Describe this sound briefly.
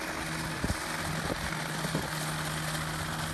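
Rotax 582 two-stroke twin of an ultralight idling steadily, driving a four-blade pusher propeller.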